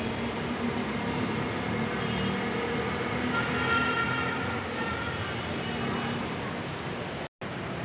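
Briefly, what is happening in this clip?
Steady city road-traffic noise carrying into an open-sided elevated metro station platform.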